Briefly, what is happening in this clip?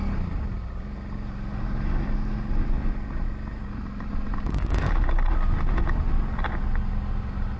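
Motorcycle engine running as the bike pulls away and rides on, with wind rushing over the helmet-mounted camera.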